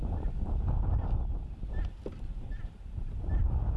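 Wind buffeting the microphone, a loud, continuous, gusty rumble.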